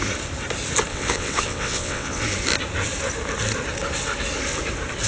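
A Belgian Malinois panting steadily with its mouth open while being petted, with scattered small clicks and rustles through it.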